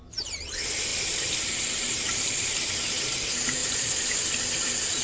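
Shower spraying hard: a loud, steady hiss of running water. It starts with a brief high-pitched squeal that falls in pitch about half a second in.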